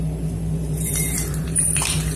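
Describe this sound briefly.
Mustard seeds in hot oil in a small pan.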